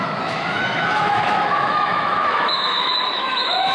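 Roller skates rolling and knocking on the floor as a pack of roller derby skaters goes by, under crowd chatter. A steady high tone comes in near the end.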